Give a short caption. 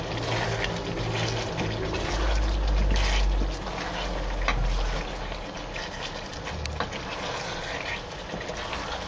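Diced potatoes bubbling and sizzling in white wine in a frying pan while a wooden spatula stirs them, with a few sharp taps of the spatula against the pan.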